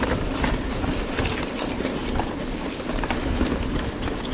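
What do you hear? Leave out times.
Mountain bike riding over a rough trail.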